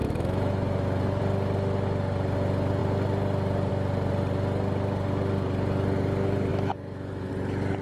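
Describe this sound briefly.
Kohler XT7 Courage single-cylinder engine on a push mower, pull-started warm.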